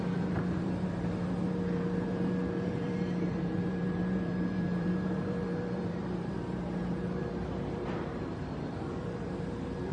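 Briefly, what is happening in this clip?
Steady drone of running woodworking machinery on a factory floor: a continuous low hum with a fainter higher tone above it.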